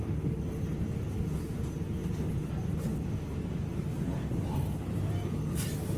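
A passenger sleeper train running on the rails: a steady low rumble, with a few sharp clatters near the end.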